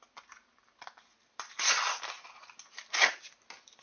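Paper football stickers rustling and sliding against each other as they are leafed through by hand: a longer rustle about one and a half seconds in and a sharper swish about three seconds in, with a few light ticks between.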